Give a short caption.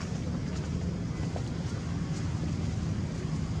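A steady low rumble of background noise.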